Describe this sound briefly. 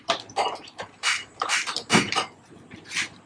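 Hand-held spark gas lighter clicking over and over to light the burners of a gas stove: about fifteen sharp clicks, irregularly spaced.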